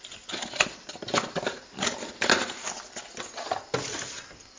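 Irregular light clicks, taps and knocks of cardboard boxes of drinking glasses being handled and put back.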